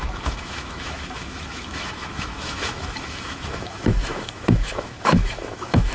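Soil being worked by hand on an earth-covered log shelter: faint scraping and rustling, then four sharp knocks about two-thirds of a second apart.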